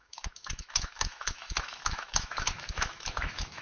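A quick, irregular run of light clicks and taps, several a second, over a faint hiss.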